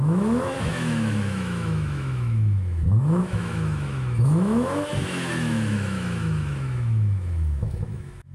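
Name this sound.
car exhaust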